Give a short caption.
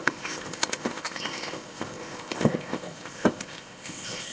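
Miniature goat kids hopping on and around a plastic hay feeder, heard as faint scattered taps and knocks with hay rustling.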